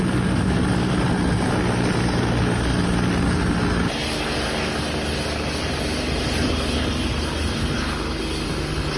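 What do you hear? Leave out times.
Police turbine helicopters, a BK117/EC145 and an EC135, running with their rotors turning, in several cut-together clips.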